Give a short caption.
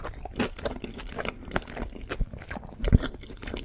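A person biting and chewing cheese and jalapeño pizza close to the microphone: a steady run of crust crunches and mouth sounds.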